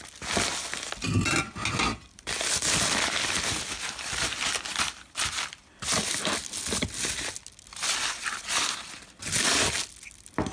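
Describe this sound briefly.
Newspaper and plastic bubble-wrap packaging crumpling and rustling in irregular bursts as it is unwrapped by hand.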